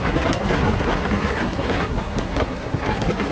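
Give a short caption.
Strong wind gusting against a canvas tent, a loud rushing that swells and eases, with the fabric snapping and shaking many times over.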